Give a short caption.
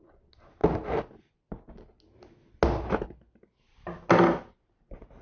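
Cardboard pizza box being handled, cut open and its lid lifted: a string of short knocks, thunks and scrapes.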